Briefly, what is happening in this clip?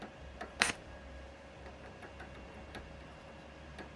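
Welding rod of a Parkside PISG 100 A1 inverter stick welder tapping and scratching against a steel workpiece while trying to strike an arc: irregular sharp ticks.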